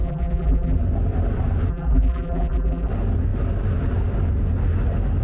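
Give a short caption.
Car ferry underway: its engines give a steady low rumble, with water washing along the hull.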